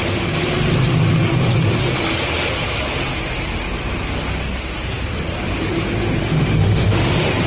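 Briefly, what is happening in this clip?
Motorboat engine running at cruising speed with a steady hum, over the rush of water along the hull.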